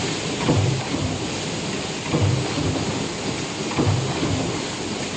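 Stamping press running a progressive die on cabinet hinge parts: a low thump with each stroke, three times, about every one and a half seconds, over a steady hiss of machine noise.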